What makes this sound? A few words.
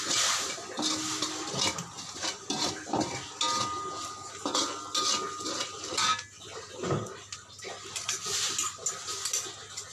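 wok and spatula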